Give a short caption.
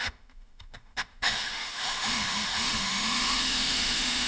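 Cordless drill with a 3/4-inch hole saw cutting through a plastic panel. A few short stop-start bursts come first.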